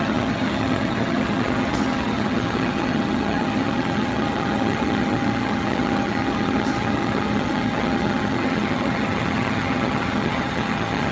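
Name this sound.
vertical lathe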